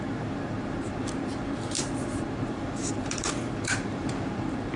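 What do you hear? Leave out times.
Adhesive tape being pulled off and pressed down to fix a sheet of paper to a desk: a handful of short, crisp rips and crackles over a steady low hum.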